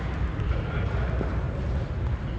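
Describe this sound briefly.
Scattered, irregular clicks of table tennis balls bouncing and being struck around a busy tournament hall, over a steady low rumble of the hall.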